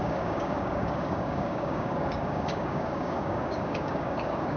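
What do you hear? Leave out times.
Steady cabin noise of an airliner in flight, an even rush of engines and airflow.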